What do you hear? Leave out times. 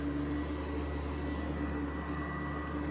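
Hoover Convertible U4101 upright vacuum running on carpet: a steady motor hum with a high whine.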